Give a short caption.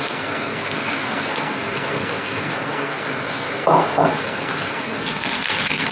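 A faint steady sizzle from a foil packet cooking on a hot cast-iron plate.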